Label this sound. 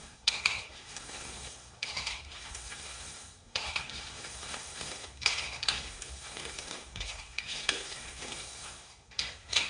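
bicycle pump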